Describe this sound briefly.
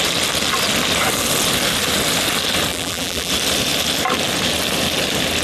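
Chanterelle mushrooms frying in butter in a pan, a steady sizzle.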